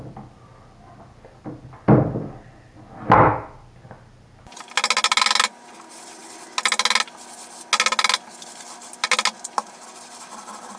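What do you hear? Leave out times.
A couple of knocks from the paint can and plastic roller tray.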